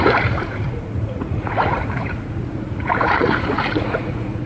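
Water splashing and sloshing around the legs and hands of people wading in shallow water while a snakehead fish is worked free of a monofilament net, coming in three short bursts, the loudest near the end.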